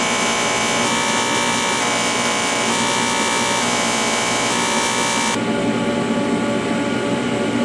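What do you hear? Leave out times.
AC TIG welding arc from a Miller inverter welder, buzzing with a steady pitched hum.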